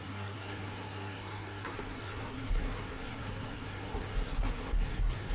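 Small 3D-printer parts being handled and knocked on a table: a couple of light taps about one and a half and two and a half seconds in, then a cluster of dull knocks near the end, over a steady low hum.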